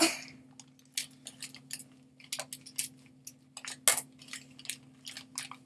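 Blind-box toy packaging being handled and opened by hand, giving irregular sharp crinkles and clicks, over a faint steady low hum.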